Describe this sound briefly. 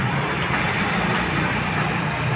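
Scissors snipping hair a few times at uneven intervals.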